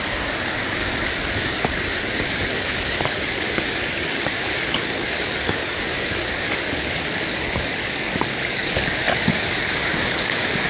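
Steady rushing of a mountain stream, with a scatter of faint ticks from footsteps on the stony path.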